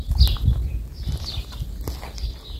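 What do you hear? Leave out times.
Birds chirping in the dawn chorus.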